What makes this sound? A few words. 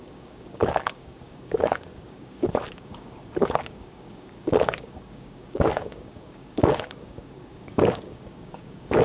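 gulping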